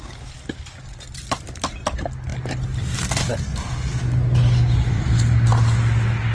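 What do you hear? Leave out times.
Wet cement being scraped and smoothed by hand along the base of a cinder-block wall.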